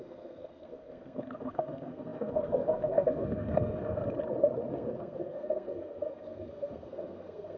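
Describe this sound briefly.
Underwater ambience.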